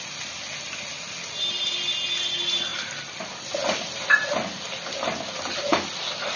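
Fried masala paste sizzling in a wok as water is added to it, then a wooden spoon scraping and stirring it in short strokes from about halfway through.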